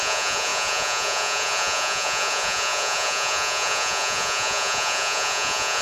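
Steady white-noise hiss from a littleBits random bit switched to noise, played through the small speaker bit as a sleep-masking sound. The hiss is even and unchanging, with little bass.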